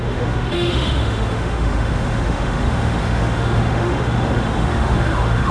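Steady low rumble of road traffic, with an emergency vehicle siren coming in during the second half: its pitch sweeps up and down about three times a second and gets louder near the end.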